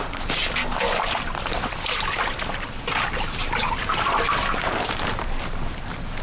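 Several pairs of hands pulling wet feathers off chickens over banana leaves: irregular wet squelching, tearing and rustling, in uneven bursts.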